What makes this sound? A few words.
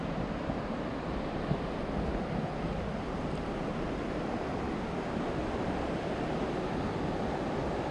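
river water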